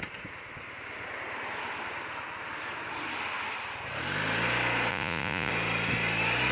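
Motorcycle engine on a 30-year-old BMW, quiet at first, then about three and a half seconds in pulling hard under acceleration, with its note climbing near the end. Wind rush grows as it speeds up.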